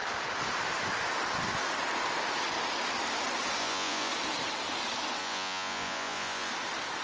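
Street traffic on a wet road: a steady hiss of car tyres on wet asphalt as cars pass close by.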